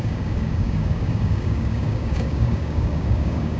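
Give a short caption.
A car driving.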